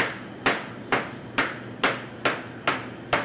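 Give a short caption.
Chef's knife chopping zucchini on a plastic cutting board.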